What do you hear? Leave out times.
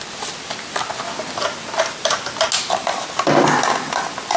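Small clicks and scrapes of an Allen-key screwdriver working the screws of a small Fosi Audio V3 amplifier's case, and of the case being handled.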